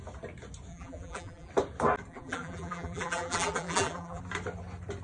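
Two Cane Corso dogs eating moist fresh food from stainless steel bowls: irregular chewing and lapping with clicks and knocks of muzzles against the metal, loudest about one and a half seconds in.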